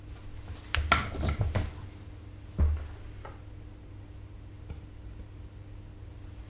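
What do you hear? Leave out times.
Small tools handled on a soldering bench.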